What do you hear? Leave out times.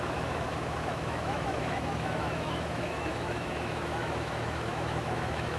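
Vintage farm tractors, Farmalls among them, running slowly in a line with a steady low engine hum, over the chatter of a crowd.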